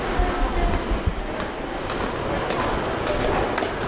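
Rumbling handling and movement noise from a handheld camera carried by someone walking, with faint knocks about twice a second in step with the walking.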